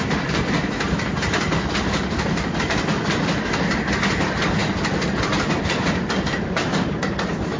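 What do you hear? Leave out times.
R142 subway train passing along the elevated steel structure, its wheels clattering in rapid clicks over the rail joints.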